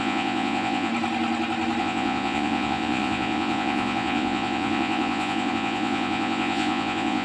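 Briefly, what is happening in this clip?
Steady drone of machinery running, unchanging throughout.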